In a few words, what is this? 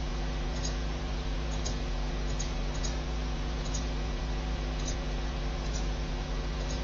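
computer mouse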